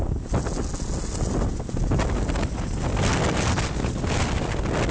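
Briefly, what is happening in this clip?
Heavy wind buffeting on the microphone of a camera riding on a moving trials motorcycle, with the bike's engine running underneath. The noise is steady and rough, without a clear engine note.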